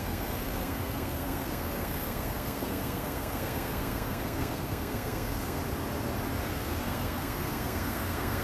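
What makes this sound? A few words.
jet engine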